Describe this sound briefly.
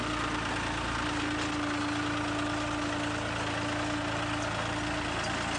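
Fiat 450 DT tractor's three-cylinder diesel engine running steadily under load, pulling a loader wagon as it picks up hay.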